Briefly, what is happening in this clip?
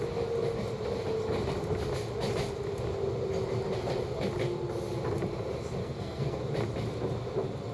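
Running noise heard inside the passenger cabin of a JR East 185-series electric train under way.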